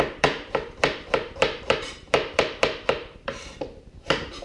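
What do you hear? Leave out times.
Knife chopping raw turnips on a cutting board.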